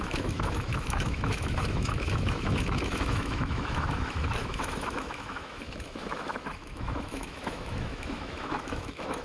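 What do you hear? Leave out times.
A Specialized Turbo Levo e-mountain bike riding over rough trail: wind rushing over the microphone, tyres rolling, and a steady patter of clicks and rattles from the bike.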